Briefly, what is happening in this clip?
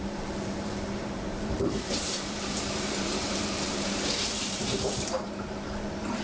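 Beer poured from a can into a pot of ribs, the liquid splashing steadily onto the meat.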